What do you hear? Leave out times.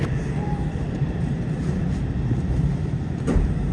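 Yokohama subway 3000R train car stopped or creeping at a platform, giving a steady low rumble.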